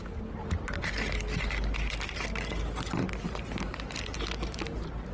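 Thin clear plastic bag crinkling and crackling in fingers, quick irregular crackles that start about a second in and thin out near the end.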